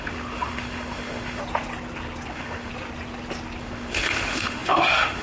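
A man drinking from a glass, liquid sounds over a steady low hum, then two short loud noisy bursts about three and a half and four and a half seconds in, the second the louder.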